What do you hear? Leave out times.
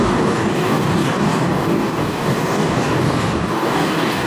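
Freight train's autorack cars rolling past close by: a steady rumble and rattle of steel wheels on the rails, with occasional sharp clacks.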